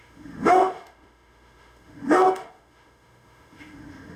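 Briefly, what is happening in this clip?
Brindle pit bull giving territorial warning barks at people outside.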